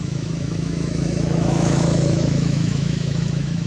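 A motor vehicle's engine hum, swelling to a peak about halfway through and then fading.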